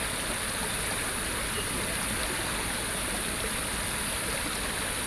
復村圳, Ln., Dizheng St. - The sound of water streams
The sound of water streams, Birds sound
Sony PCM D50